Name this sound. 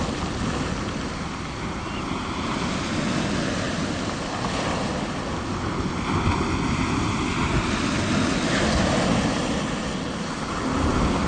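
ocean waves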